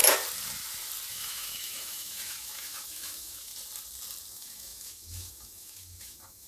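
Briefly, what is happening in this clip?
Lemon juice hitting a hot nonstick kadai of cooked moong beans sizzles hard at once.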